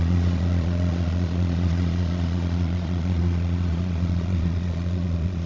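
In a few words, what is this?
combine harvester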